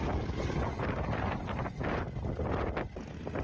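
Suzuki V-Strom motorcycle's V-twin engine running as the bike pulls away over gravel and sand, with wind buffeting the microphone.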